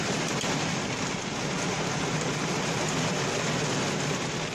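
Steady rushing noise with a low hum inside a car cabin, as from the car's engine and ventilation running, with one sharp click about half a second in.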